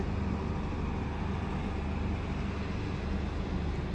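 Steady city road-traffic noise, an even hum and hiss with no single vehicle standing out.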